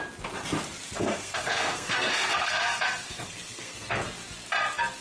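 Spaghetti and fresh tomato sauce sizzling in a frying pan, with stirring and a few sharp knocks of a utensil against the pan.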